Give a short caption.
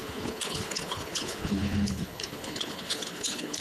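Close-miked eating sounds: chewing with frequent small wet clicks.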